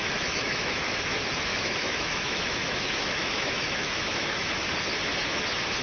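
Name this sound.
background hiss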